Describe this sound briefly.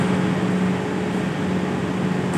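Table tennis rallies: the ball clicking off paddles and bouncing on the STAG table in quick, irregular ticks, in three bursts with pauses between. A steady low hum runs underneath.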